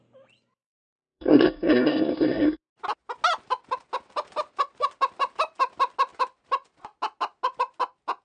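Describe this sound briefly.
Animal calls.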